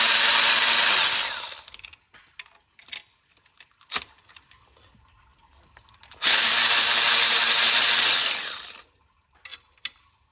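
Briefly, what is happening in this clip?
Hand ratchet clicking in short runs as 10 mm nuts on a glow plug module are worked loose.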